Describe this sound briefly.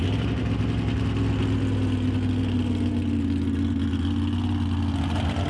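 Mega truck engine revving and running hard under racing load, its pitch rising and falling with the throttle.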